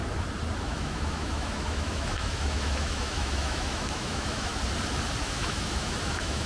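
Outdoor forest ambience: a steady rushing noise with a low rumble, and a few faint footsteps on a forest path, about four scattered steps in the second half.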